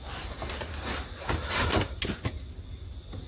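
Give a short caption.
Crickets chirping.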